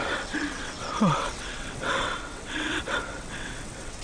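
A frightened man panting in quick, ragged gasps, some of them voiced, about six or seven breaths. About a second in comes a short sound sliding steeply down in pitch, the loudest moment.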